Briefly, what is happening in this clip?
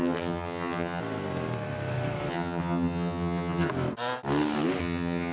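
Dirt bike engine revving hard, its pitch climbing and falling again and again, in several short runs broken by abrupt cuts.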